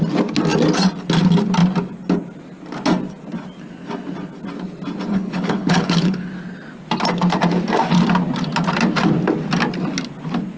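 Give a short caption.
Flat screwdriver prying and scraping at a crushed computer's metal case and parts.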